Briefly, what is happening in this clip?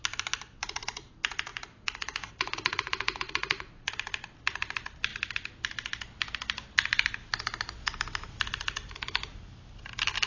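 Typing on an HMKB TKL mechanical keyboard with lubed Cobalt POM switches on a steel plate and GMK Fro.yo keycaps. It starts with separate keystrokes.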